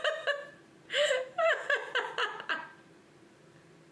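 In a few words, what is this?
laughter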